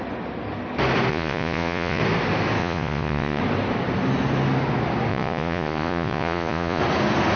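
City street traffic noise: vehicles running past, with low engine hum. A little over half a second in it suddenly gets louder and fuller, as if a large vehicle has come close, and stays that way.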